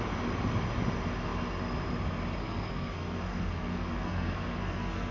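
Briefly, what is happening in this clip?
GO Transit diesel locomotive running steadily, a low engine hum.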